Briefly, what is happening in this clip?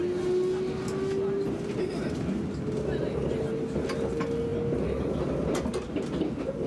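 Kintetsu limited express train heard from inside the car as it pulls away, running with a steady rumble.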